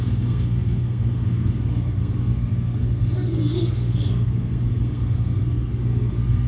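A steady low rumble, with a faint brief pitched sound about three and a half seconds in.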